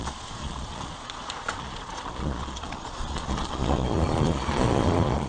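A mountain bike riding fast down a dirt and gravel trail: a low wind rumble on the microphone over tyres crunching on the dirt, with a few sharp rattles from the bike. It gets louder from about three seconds in.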